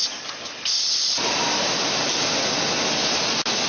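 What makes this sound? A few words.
pneumatic machine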